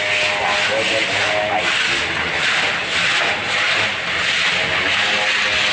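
Dry leaf litter scraping and rustling in rhythmic scratchy strokes, about two a second.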